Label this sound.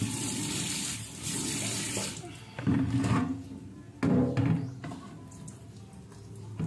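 faucet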